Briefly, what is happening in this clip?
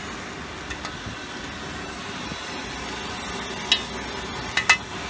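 Steady roadside traffic noise.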